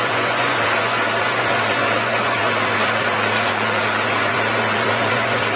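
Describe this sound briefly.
A machine running at a constant pitch: a steady low hum under an even noise that does not change.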